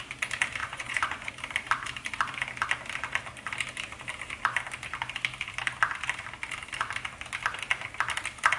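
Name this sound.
mechanical keyboard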